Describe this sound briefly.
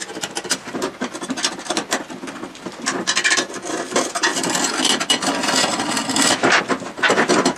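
A thin blade scraping flaking paint and rust off a metal model car body in short, irregular scratching strokes.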